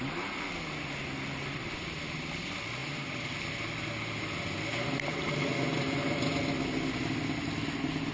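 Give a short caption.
Jet ski engine running under throttle.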